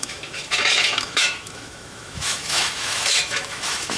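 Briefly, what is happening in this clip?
Lit lumpwood charcoal tipped from a metal chimney starter into a terracotta plant pot.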